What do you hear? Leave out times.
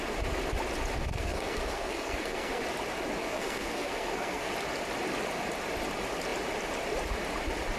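Shallow river running over stones: a steady rush of flowing water, with a few brief low rumbles.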